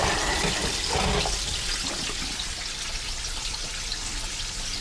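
Water at a rolling boil bubbling steadily in a pan on an electric stove. A brief bump about a second in.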